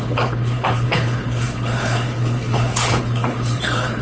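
A few short knocks and clicks of things being handled and set down, over a steady low hum.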